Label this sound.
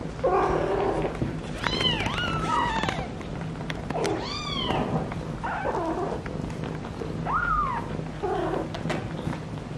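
kitten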